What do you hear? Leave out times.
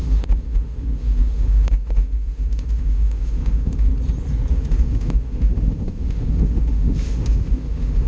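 Steady low rumble of wind buffeting the microphone of an action camera moving along on handlebars, mixed with wheels rolling over pavement and passing car traffic.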